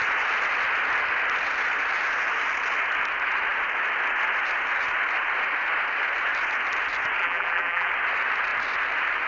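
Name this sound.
applause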